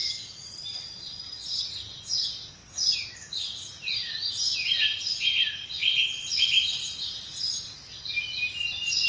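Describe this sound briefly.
Birds chirping and singing, many short calls and quick downward-sweeping notes overlapping almost without pause.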